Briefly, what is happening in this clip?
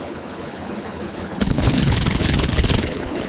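Motorized LEGO trains rolling along plastic LEGO track with a rapid clattering rumble.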